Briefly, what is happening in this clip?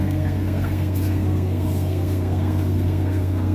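Steady low hum of a running engine, with people talking in the background.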